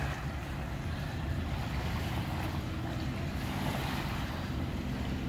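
Steady low drone of a passing motor yacht's engines, growing slightly louder toward the end, with small waves lapping on the sand and wind on the microphone.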